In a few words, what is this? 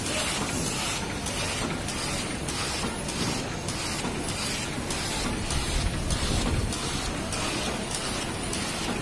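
packing machine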